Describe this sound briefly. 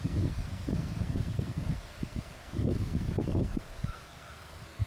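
Scouring stick (ramrod) ramming the charge down the barrel of a .70 calibre matchlock musket. Dull knocks and thuds come first.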